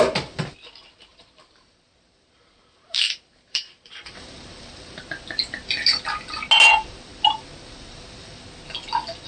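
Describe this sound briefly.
Tabletop drink-making sounds.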